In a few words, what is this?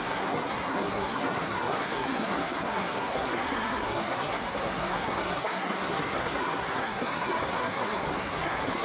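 stream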